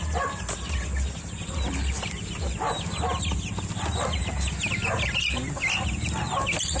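A flock of caged chicks and young chickens peeping and clucking: many quick, high, falling chirps that overlap throughout, with a few lower clucks.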